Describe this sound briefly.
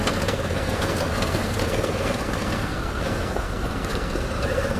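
Honda Africa Twin CRF1100's parallel-twin engine running steadily while riding over a rough, rocky track, with faint scattered clicks over the engine.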